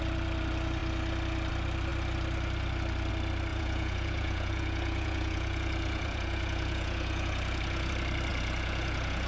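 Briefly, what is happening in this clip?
New Holland 3630 TX Plus tractor's three-cylinder diesel engine running steadily under load at about 1700 rpm, pulling a disc harrow through ploughed soil.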